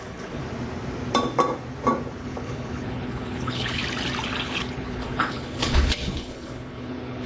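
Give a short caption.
Cooking sounds at a stove.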